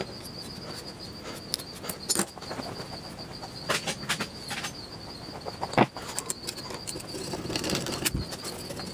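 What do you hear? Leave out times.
Small screwdriver scraping and ticking against the cylinder deck of a 1970s Clinton small engine while prying at the old head gasket: irregular light clicks and metal scrapes, over a steady high-pitched whine.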